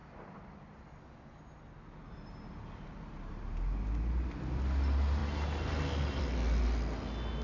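City street traffic: a low hum that swells from about three seconds in into a deep engine rumble of a heavy vehicle passing close, loudest in the second half, then easing off.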